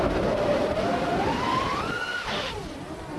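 The brushless motors of a 5-inch FPV freestyle quadcopter whine, with wind rushing over the onboard camera's microphone. The whine climbs steadily in pitch for about two and a half seconds as the throttle is pushed. It then drops sharply and goes quieter as the throttle is cut.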